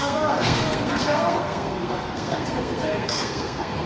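Indistinct voices echoing in a large hall, with footsteps on the matted floor.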